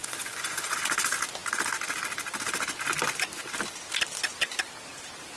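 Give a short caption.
PVA glue being spread over the turf-covered model railway embankment.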